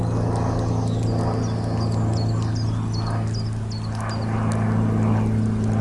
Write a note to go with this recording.
A quite uncommon sound... I was walking threw the forest. My attention was drawn to a strange sound in the pines, it was a permanent and strong cracking. I through of the pines, but, going near the trunks, I heard nothing. It was coming from the ground, into the ground or perhaps near the ground. I through about insects, but digging, there were nothing special. In fact, it's the ferns growing. Wishing to understand, I put a contact microphone into the ground, crackings were here too. Also, I went back in this forest by night, and there were nothing excerpt a beautiful moon. Crackings are here only with the sun, and (almost) only in the thick and dense heaps of dead ferns. Digging into, there's small green young ferns. To record this sound, I simply put two binaural microphones in an heap of dead ferns. I guess the crackings comes from the new ferns, pushing hardly the ground into the humus.